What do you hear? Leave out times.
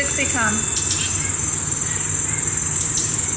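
Steady high-pitched buzzing of an insect chorus, crickets or katydids, from the surrounding trees.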